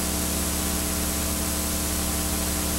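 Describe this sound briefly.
Steady electrical mains hum over a bed of hiss, with no other sound.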